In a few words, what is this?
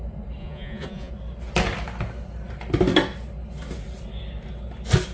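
kitchen utensils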